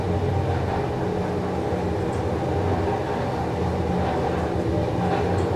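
Elevator car travelling up its shaft: a steady mechanical hum and rumble of the ride.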